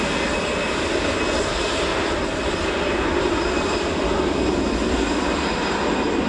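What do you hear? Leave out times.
Jet airliner's turbofan engines running loud.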